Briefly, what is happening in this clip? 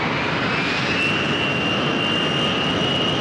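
Boeing 720 four-engine jetliner at full takeoff power.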